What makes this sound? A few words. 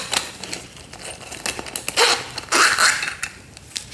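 zipper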